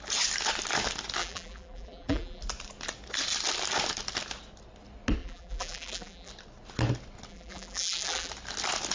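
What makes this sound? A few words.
card pack wrapper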